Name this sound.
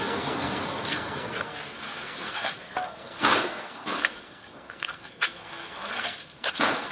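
plastic flakes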